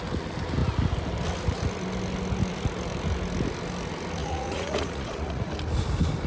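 Bicycle riding along a concrete path: steady low rumble of wind and tyre noise, with irregular light knocks from the bike going over the path.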